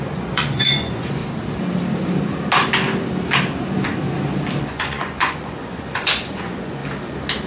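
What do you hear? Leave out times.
Sharp metal clinks and clicks of a saddle's steel rails being seated in a seatpost clamp and a hex key working the clamp bolt, about a dozen separate knocks.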